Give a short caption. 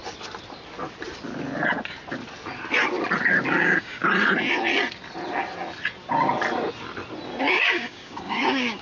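French bulldog puppies play-growling as they tussle over a fur collar.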